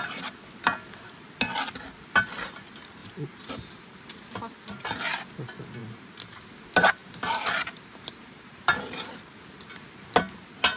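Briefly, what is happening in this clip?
A utensil scraping and clinking in a pot of crawfish pasta as it is stirred and dished out. A few faint clicks come first.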